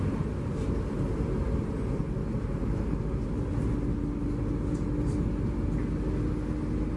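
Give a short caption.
LiAZ-5293.60 diesel city bus driving, a steady rumble of engine and road noise.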